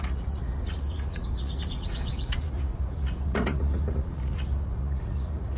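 A bird chirping in a quick high trill about a second in, over a steady low background rumble. A few small clicks come from wires and a screwdriver being handled in a metal electrical box.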